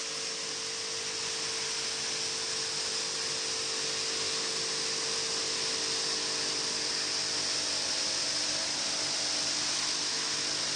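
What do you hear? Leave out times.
Coil nail welding machine running continuously: a steady mechanical noise with a strong high-pitched hiss and a faint steady hum beneath.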